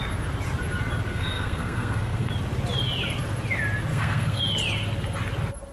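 Baby macaque crying: three high squeals a second or less apart, each sliding down in pitch, about two and a half to four and a half seconds in.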